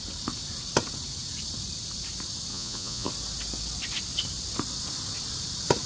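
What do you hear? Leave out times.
Tennis ball hit back and forth in a singles rally: sharp pops of racket on ball.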